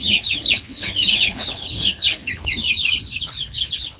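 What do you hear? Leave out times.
A flock of young chicks peeping constantly, many short high-pitched calls overlapping, with only brief lulls.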